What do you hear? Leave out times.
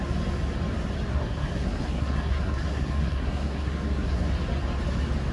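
Ford E150 van's engine idling steadily, a low hum picked up by the dash cam inside the cab.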